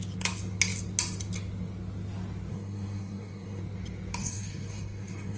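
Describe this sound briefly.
Spoon and kitchen dishes clinking and knocking while a fish masala mix is handled in a bowl.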